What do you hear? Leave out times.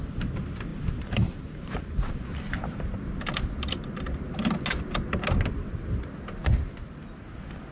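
Irregular light clicks and taps of hands working the metal and plastic fittings at the roof corner of a pop-top camper.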